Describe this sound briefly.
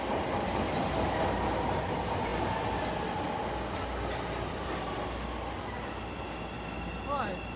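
CTA 5000-series rapid-transit train entering an underground station and slowing along the platform: a loud, steady rumble of wheels on rail that swells as the cars pass, with a faint tone slowly falling in pitch as the train slows.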